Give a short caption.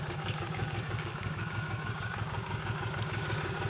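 Honda VTX1800 V-twin motorcycle engine idling steadily with an even pulsing beat.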